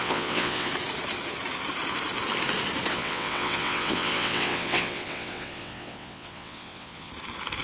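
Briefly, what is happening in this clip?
Mountain bikes rolling past close by on a dirt and gravel track, their tyres crunching over loose gravel with scattered ticks and rattles.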